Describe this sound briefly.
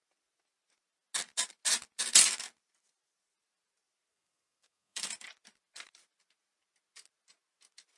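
Olympia SG1 manual typewriter.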